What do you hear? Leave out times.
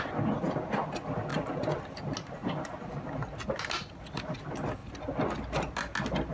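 Handling noise from a washing machine's circuit board being fitted into its plastic control-panel housing.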